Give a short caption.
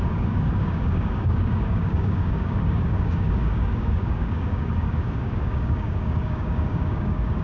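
Steady cabin noise of a 1985 Mercedes-Benz 380SE cruising at road speed: its V8 engine and tyres make a low, even noise.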